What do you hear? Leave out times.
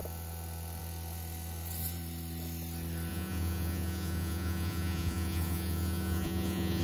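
An 8 CFM refrigerant vacuum pump runs steadily with a deep motor hum.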